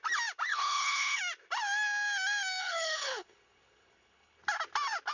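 Hunter's predator call blown to lure a coyote in: drawn-out wavering wails, the last of them about a second and a half long and falling in pitch as it trails off, then after a short pause a run of short, quick notes.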